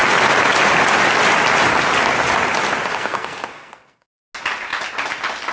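An audience applauding, the dense clapping fading away about three and a half seconds in. After a brief silent break, scattered, sparser clapping continues.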